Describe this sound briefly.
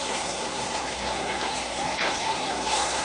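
Aquarium water circulating with rising air bubbles, a steady watery rush with a faint hum.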